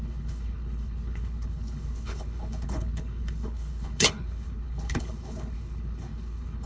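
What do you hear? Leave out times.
Hand pop-rivet tool being squeezed repeatedly to set rivets in a cord reel's gear cover: light clicks of the handles and jaws.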